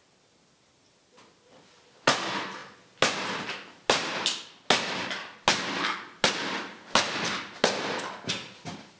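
Aluminium drink cans crushed one after another under a rubber boot stomping on a concrete floor: eight sharp crunching stomps a little under a second apart, starting about two seconds in, with a few smaller crunches near the end.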